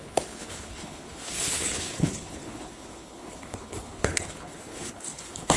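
Large cardboard shipping box being handled and moved: a string of irregular knocks and bumps, the loudest near the end, with a brief rustling scrape about one and a half seconds in.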